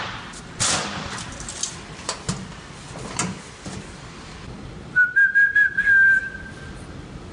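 Belongings being put into a metal gym locker: scattered knocks and clatter, then a cluster of sharp clicks about four and a half seconds in, joined by a single high, steady whistle-like squeak lasting just over a second.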